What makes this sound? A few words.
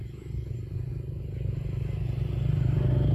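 vehicle engine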